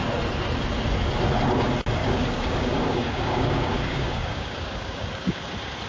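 Heavy tractor-trailer truck hauling a subway car on a lowboy trailer, its diesel engine running and tyres rolling past. The sound cuts out for an instant about one and a half seconds in, and it is quieter and steadier in the second half.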